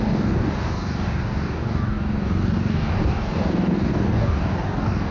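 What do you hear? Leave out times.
Steady city road traffic, cars and buses passing close by, with wind rumbling on the microphone throughout.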